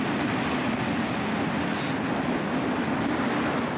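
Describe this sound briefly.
Rough sea and surf roaring steadily, with a low droning hum running through the roar.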